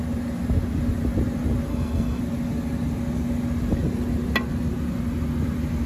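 Steady low hum and rumble of running machinery, holding one constant tone, with a single sharp click about four and a half seconds in.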